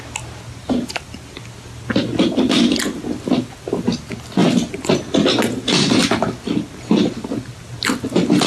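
Close-up biting and chewing of oven-baked cornstarch chunks: a run of crisp crunches that starts about two seconds in, the loudest near the end.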